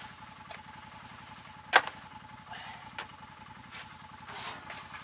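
Small knocks and clicks of fishing gear being handled on the ice, the sharpest a single click about two seconds in, over a steady low hum.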